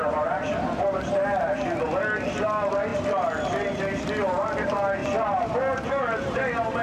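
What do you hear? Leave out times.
Dirt late model race car engines running and revving as the cars roll slowly on the track, their pitch rising and falling over and over, over a steady background noise.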